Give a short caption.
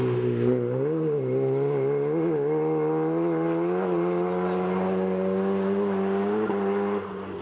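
Renault Megane Coupe rally car's engine revving hard, its pitch climbing and dropping in short steps.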